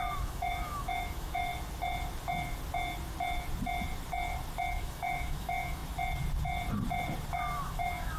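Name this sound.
level crossing bell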